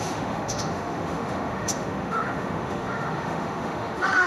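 Bird calls over a steady background hiss: a couple of short calls about two seconds in, and a louder quick run of calls near the end.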